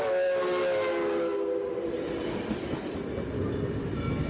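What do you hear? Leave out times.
Reading & Northern 425's replica CNJ three-chime steam whistle blowing a chord of several notes.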